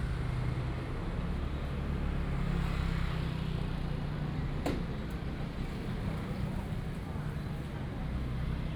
Zhongshan Rd., Tuku Township - Walking on the road
Small town, Traffic sound, market
3 March 2017, 10:45